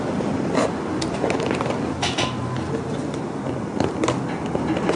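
Small scattered clicks and scratching as a plastic control horn is pressed into its slot in an EPP foam wing and a thin tool is worked into the slot.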